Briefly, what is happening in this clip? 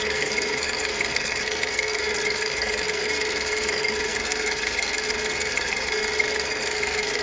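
BMW E90 318's four-cylinder petrol engine idling steadily at about 700–800 rpm, with its faulty number-one fuel injector replaced and no fault codes present.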